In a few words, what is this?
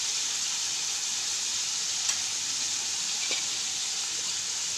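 frying pan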